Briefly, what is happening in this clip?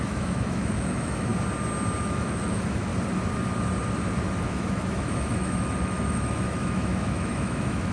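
EF65 electric locomotive's cooling blowers spinning up.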